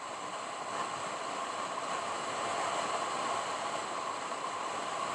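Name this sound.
road noise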